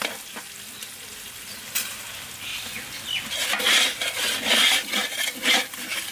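Oil sizzling in a large metal cooking pot while a long-handled metal spatula stirs and scrapes through frying onions, green chillies and spice mix: the masala base for tehari being fried. It cuts off abruptly near the end.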